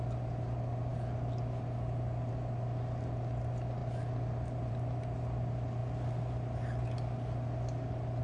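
A steady low hum with a higher tone above it runs throughout at an even level. Over it come faint scattered crackles of vinyl electrical tape being pulled off the roll and wrapped tight around a coaxial cable connector.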